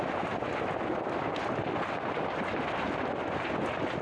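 Brush fire in a slash-and-burn field clearing: dense crackling and popping of burning dry vegetation over a steady rush of flame.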